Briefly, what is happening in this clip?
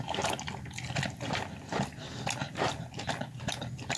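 A dog eating a soft home-made meal of chicken, cabbage, carrot and lentil rice from a plastic bowl.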